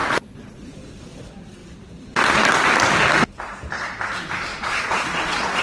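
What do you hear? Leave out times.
Audience applauding in a hall.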